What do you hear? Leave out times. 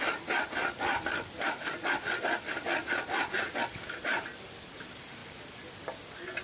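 Bow saw cutting through a length of bamboo.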